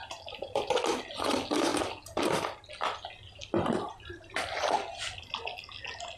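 Thick tomato gravy bubbling at the boil, with an irregular run of soft wet pops and crackles that comes thickest between about a half and two seconds in, then thins out.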